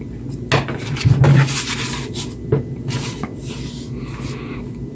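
Handling noise of a small electric kettle being picked up and turned over in the hands: a sharp click under a second in, a louder knock about half a second later, another click near the middle, then soft rubbing.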